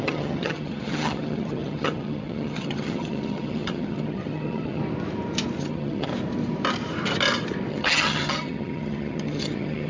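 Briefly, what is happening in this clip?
Metal camp cookware clinking and scraping as a lidded pot set is taken out of its bag and thin folding metal plates are fitted beside it. There are scattered light clinks.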